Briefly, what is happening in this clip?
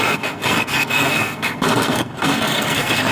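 A hand-held turning tool cutting a long wooden blank spinning on a wood lathe.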